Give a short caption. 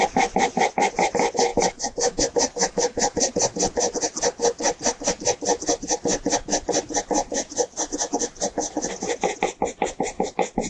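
Ballpoint pen hatching on paper.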